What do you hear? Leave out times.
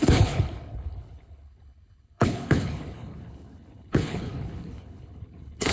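Aerial firework shells launching from mortar racks close by and bursting overhead.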